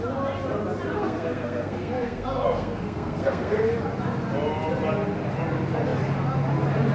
Chau. d'Ixelles, Ixelles, Belgique - Underground gallery ambience
A man is collecting money to prevent Noma disease.
Tech Note : Sony PCM-M10 internal microphones.
Région de Bruxelles-Capitale - Brussels Hoofdstedelijk Gewest, België / Belgique / Belgien, 27 August 2022